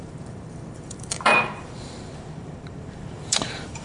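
A few light clinks and taps of kitchen dishes and utensils against each other or the counter, the loudest about one and a half seconds in with a short ring.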